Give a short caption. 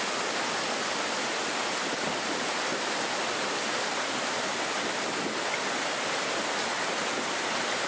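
Groundwater spring in flood after heavy rainfall, its water gushing from a stone outlet and churning down a stone spillway as white water: a loud, steady rushing of water.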